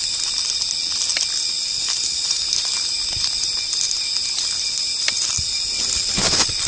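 Night insect chorus: crickets shrilling steadily in several high pitches, with faint scattered clicks and rustles close by. It cuts off abruptly just before the end.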